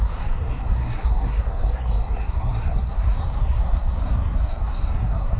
06:00 Berlin Buch, Lietzengraben - wetland ambience
Deutschland, 14 April 2022, 06:00